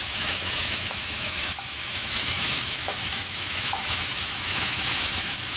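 Diced vegetables (potato, carrot, cauliflower, capsicum, peas, onion) sizzling as they sauté in hot oil in a frying pan, stirred with a wooden spatula that gives a few light scrapes and taps against the pan.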